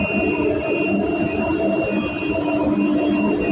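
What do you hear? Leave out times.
Steady machine hum with a thin, high, steady whine over it.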